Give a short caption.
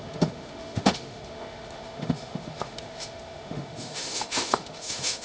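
Sheet-metal cover and screws of an electrosurgical unit being handled and fitted back on: scattered clicks, knocks and rattles of metal.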